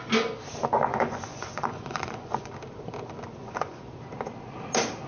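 Rustling and light clicking of a power cable and plug being handled, with one sharp, loud click about four and a half seconds in.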